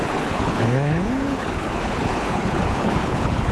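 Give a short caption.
Steady rushing noise of the gorge's river, mixed with wind on the microphone.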